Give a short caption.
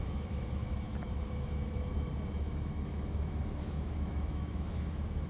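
Fire ladder truck's diesel engine idling steadily, a low even hum.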